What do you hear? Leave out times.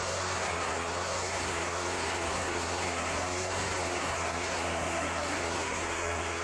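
Honda GX35 four-stroke brush cutter engine running steadily while the cutter mows grass, its pitch wandering a little.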